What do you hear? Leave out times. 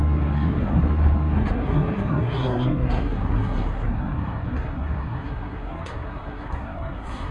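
A man gagging and retching as he doubles over to vomit.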